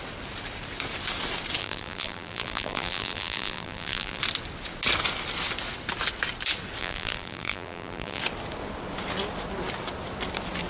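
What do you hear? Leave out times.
Dry twigs and small dead branches being snapped and broken by gloved hands, with rustling and crackling of brush.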